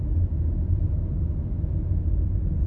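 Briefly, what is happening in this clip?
Car driving, with a steady low rumble of road and engine noise heard from inside the cabin.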